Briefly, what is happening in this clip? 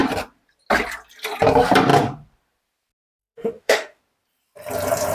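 Chopped banana flower being rinsed in a colander: water splashing and sloshing in several short bursts.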